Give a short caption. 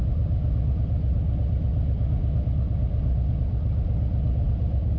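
Harley-Davidson Fat Boy Lo's V-twin engine running under way.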